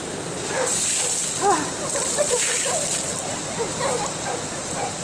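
A dry bag of ice water emptied over a person: a splashing pour starting about half a second in and lasting about a second, over the steady rush of a stream. Short gasps and voices follow.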